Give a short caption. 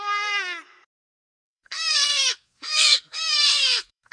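Hare squealing: a series of drawn-out, wavering high calls that fall in pitch.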